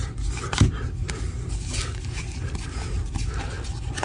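Trading cards being flipped and slid one at a time in the hands: soft scraping of card stock with light ticks, and one sharp click a little over half a second in.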